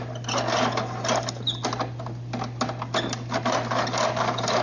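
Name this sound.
toy truck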